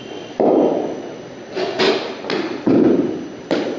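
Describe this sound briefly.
Cricket ball in a practice net.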